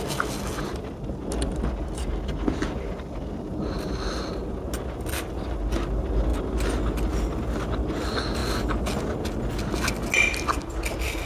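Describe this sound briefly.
Someone chewing a crisp apple with the mouth closed: soft crunching and fine crackling clicks throughout.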